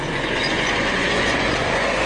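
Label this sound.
truck engine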